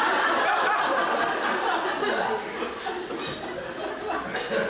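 Audience laughing, loudest at the start and dying down over the next few seconds.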